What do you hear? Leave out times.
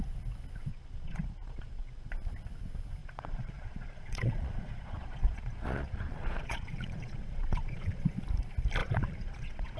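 Muffled underwater rumble of water moving around a submerged camera, with scattered faint clicks and crackles.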